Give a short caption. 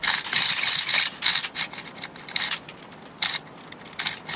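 Ratchet wrench clicking and metal clinks as a clutch pressure plate is bolted down onto a flywheel and a transmission is fitted to its bell housing.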